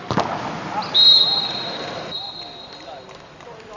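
A sharp smack, then a referee's whistle blown about a second in: one long, steady, high-pitched blast, loudest at its start and fading away over the next two seconds.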